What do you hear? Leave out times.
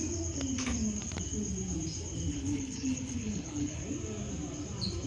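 Crickets chirping in a steady, high, continuous trill.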